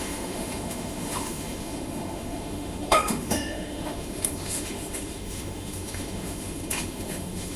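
Coconut milk poured into a stainless steel pot of rice and vegetables, giving faint liquid sounds, with a few light clicks from the pot.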